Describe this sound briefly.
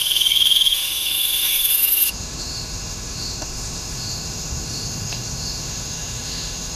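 Night insects calling.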